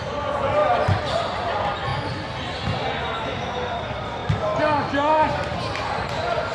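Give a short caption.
Voices of players and spectators echoing in a large gym hall, with a basketball bouncing a few times on the hardwood floor.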